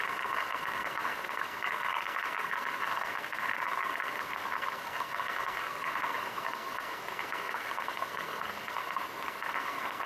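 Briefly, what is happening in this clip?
High-voltage arc on an electricity pylon crackling and buzzing continuously, full of sharp snapping clicks.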